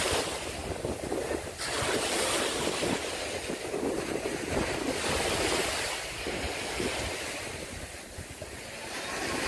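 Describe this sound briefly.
Small sea waves washing onto a sandy beach.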